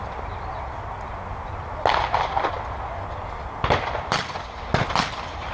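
Shotgun shots on a trap field: one loud shot about one and a half seconds in, then two quick pairs of shots around three and a half and four and a half seconds in, each trailing off in a short echo.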